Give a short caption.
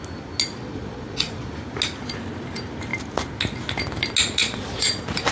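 A spoon knocking and tapping against a small bowl while cocoa powder is spooned out into a larger bowl: irregular light clinks.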